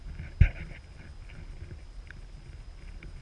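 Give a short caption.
Wind rumbling on the camera's microphone, with a few knocks of the camera being handled.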